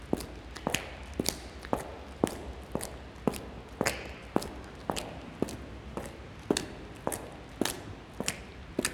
Olsztyn, Polska - Heels in the tunnel